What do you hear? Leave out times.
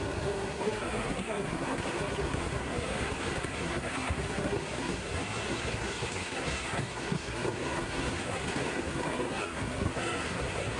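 Freight cars rolling past at close range: a steady rumble of steel wheels on rail, with clickety-clack over the rail joints.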